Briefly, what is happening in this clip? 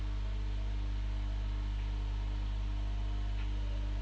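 Steady low electrical hum with a buzz, unchanging throughout.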